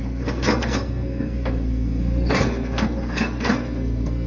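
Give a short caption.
Hitachi Zaxis 110 excavator's diesel engine running steadily, heard from the cab. Over it come frequent metallic clanks and knocks as the bucket scrapes and pats down soil.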